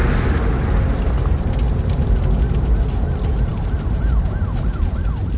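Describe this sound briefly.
Closing part of a sludge metal track: a heavy, sustained low distorted drone.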